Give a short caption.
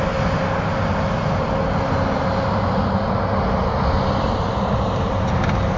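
Dump truck's diesel engine running as it raises its tipper bed and drops a load of earth.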